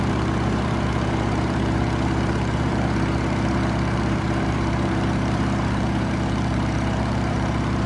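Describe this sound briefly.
Light aircraft's piston engine and propeller droning steadily, heard from inside the cabin in flight.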